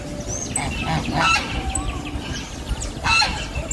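Domestic goose honking twice, about two seconds apart.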